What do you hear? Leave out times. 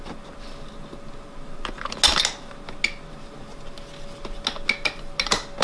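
Allen key and screws clicking and knocking against the plastic-and-aluminium frame of a ski and snowboard rack adapter as the long screws are fitted and turned. The clicks come at irregular intervals.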